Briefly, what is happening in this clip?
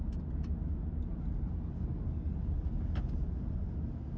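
Volvo B11RT coach's rear-mounted six-cylinder diesel engine and road noise heard from inside the passenger cabin on the move: a steady low rumble.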